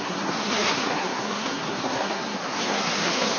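Steady, even hiss of indoor room noise, with no distinct event.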